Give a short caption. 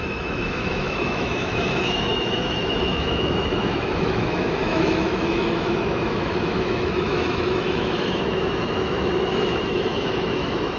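An R160 subway train pulls out and picks up speed past the platform.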